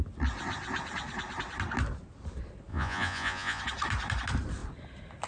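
Marker pen scratching on paper as an eye is drawn in: two spells of quick scratchy strokes, each about two seconds long, with a short pause between them.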